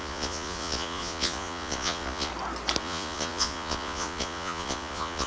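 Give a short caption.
A man chewing and biting mouthfuls of meat: a long run of small wet smacks and clicks, faint overall, over a steady low hum.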